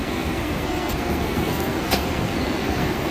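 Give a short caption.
Steady low rumble of an airliner cabin, the Boeing 777-300ER's ventilation air running, with a few faint clicks and knocks from passengers moving about.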